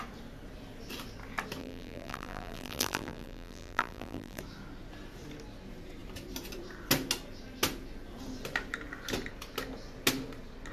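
12-gauge shotgun shells with plastic hulls and brass heads clicking and clinking against each other and a steel plate as they are picked up, stood on end and set down; irregular sharp clicks, one every second or so.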